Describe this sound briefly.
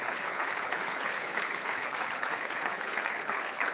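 Large audience applauding steadily.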